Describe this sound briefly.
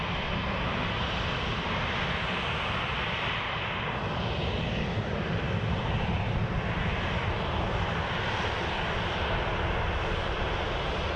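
Jet airliner engines running loud and steady.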